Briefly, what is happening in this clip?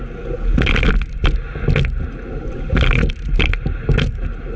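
Rowing shell under way, stroke after stroke.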